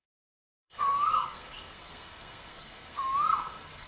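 Dead silence for about the first second, then steady background hiss. Over the hiss a bird gives a short call twice, about two seconds apart, with fainter higher chirps between.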